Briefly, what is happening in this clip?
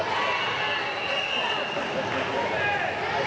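Busy volleyball gym: many overlapping voices of players and spectators, with volleyballs being hit and bouncing on the court floor. Short high-pitched tones sound now and then over the din.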